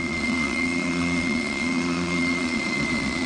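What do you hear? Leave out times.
Oscillating spindle sander switched on and running.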